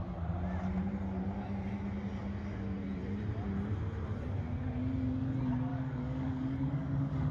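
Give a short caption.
Streetstock race cars lapping a dirt oval, their engines rising and falling in pitch again and again as they back off into the turns and accelerate out.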